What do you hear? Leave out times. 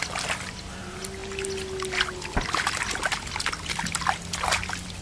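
Shallow river water splashing and trickling around hands holding a freshly caught common carp (sazan) in it. The splashes are irregular.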